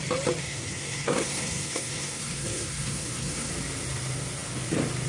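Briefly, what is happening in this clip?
Cooked moong dal sizzling in hot tempering oil in a metal kadai while a slotted steel spatula stirs it and scrapes the pan.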